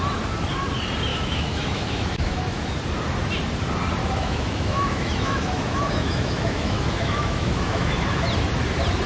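Birds calling in the background: a short, faint call note repeats roughly every second through the second half, with thin high chirps from small birds, over a steady low rumble.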